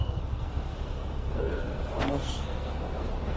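Motor scooter riding slowly, its small engine running steadily under a low rumble of wind and road noise on the microphone.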